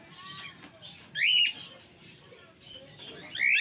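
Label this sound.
cockatiel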